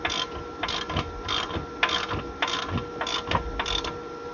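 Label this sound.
clicking mechanism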